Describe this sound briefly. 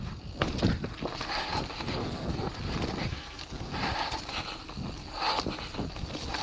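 Mountain bike riding fast down a wet, muddy dirt trail: wind buffeting the microphone over the rumble of tyres on wet ground, with frequent knocks and rattles from the bike over bumps.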